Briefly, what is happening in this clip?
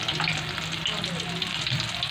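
Flour-coated chicken pieces deep-frying in very hot oil in a steel wok: a steady sizzle with frequent sharp pops and crackles.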